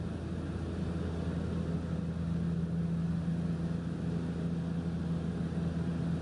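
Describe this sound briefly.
Cabin drone of a de Havilland Canada DHC-6-300 Twin Otter in cruise: its two Pratt & Whitney PT6A turboprop engines and propellers running steadily, a deep hum over loud even noise, heard from inside the cabin.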